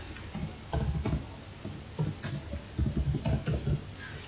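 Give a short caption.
Typing on a computer keyboard.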